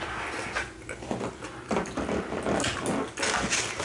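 Mouth sounds of eating: irregular smacks and clicks of chewing, with breath puffed out through pursed lips against the burn of spicy noodles.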